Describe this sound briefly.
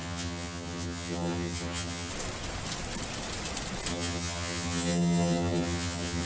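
Steady rain falling on leaves, a dense hiss full of fine drop ticks.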